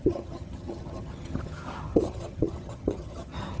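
Marker pen writing on a whiteboard: a series of faint short strokes and taps as words are written.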